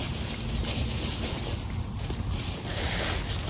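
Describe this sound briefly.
A steady high-pitched insect drone in the woods, with irregular crackles and rustles of dry leaf litter as ISA Brown hens scratch and peck at the ground.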